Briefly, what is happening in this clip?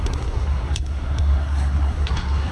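Wood fire burning in a metal fire bowl, with sharp pops and crackles from the burning wood scattered through, over a steady low rumble.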